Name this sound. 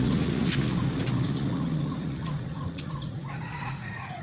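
rooster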